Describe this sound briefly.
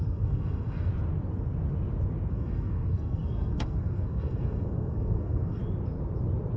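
Steady low rumble of wind and boat noise on a boat-mounted camera's microphone, with a few faint clicks.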